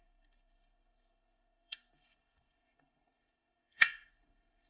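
TwoSun TS377 flipper knife being worked open and shut on its freshly cleaned and oiled bearing pivot: sharp metallic clicks as the blade snaps into place. There is a smaller click about two seconds in, a loud ringing one about four seconds in, and a faint one near the end.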